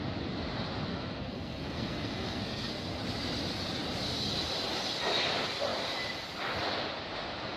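Autorack cars of a Canadian Pacific freight train rolling past close by, with a steady rumble of wheels on rail. A high squeal from the wheels builds about two and a half seconds in and fades a few seconds later.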